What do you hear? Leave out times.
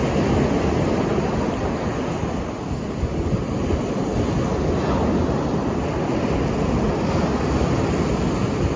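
Ocean surf breaking and washing up a sandy beach: a continuous rush of waves that swells and eases, dipping briefly a few times between breakers.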